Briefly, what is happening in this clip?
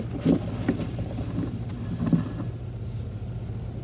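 Handling noise from a phone camera being moved against cloth: scattered soft rustles and bumps over a faint steady hum.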